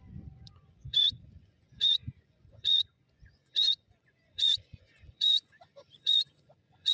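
Francolin chicks peeping: a loud, high single note repeated eight times at an even pace, a little over once a second, after a short falling call at the start.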